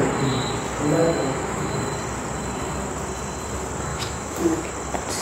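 Crickets trilling in one steady high-pitched tone, with a faint murmur of voices about a second in and a few soft clicks near the end.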